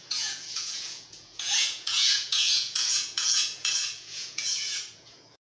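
Knife blade stroked back and forth on a wet sharpening stone, a rasping scrape about twice a second.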